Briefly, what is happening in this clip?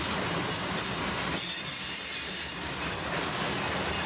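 Long freight train of autorack cars rolling past close by: a steady rumble and clatter of steel wheels over the rail joints.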